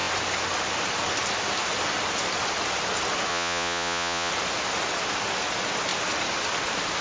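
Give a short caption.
Steady heavy rain, a dense even hiss.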